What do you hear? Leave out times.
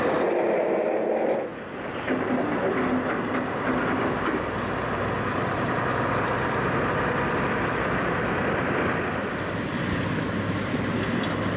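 Diesel engine of a semi tractor hauling a car-carrier trailer, running loud and steady as the rig pulls out and drives away.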